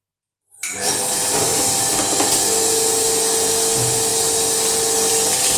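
Water gushing into the drum of an LG TurboDrum top-loading washing machine through its inlet as the machine fills. It starts suddenly about a second in and runs on steadily, with a steady tone under it in the middle. The flow is strong and full because the clogged inlet filter has just been cleaned.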